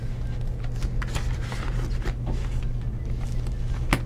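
Paper banknotes rustling as they are slid into a clear plastic cash-envelope sleeve, with irregular crinkles of the plastic and a sharp click about four seconds in as the sleeve page is turned in the binder. A low steady hum runs underneath.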